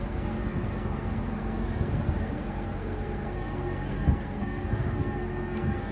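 Heavy construction machinery running steadily with a low engine drone, with a single dull knock about four seconds in.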